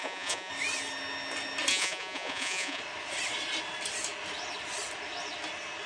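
Rubber GT2 timing belt being pulled and fed through a 3D printer's coreXY frame, giving soft, intermittent rubbing and sliding sounds with a few short chirps.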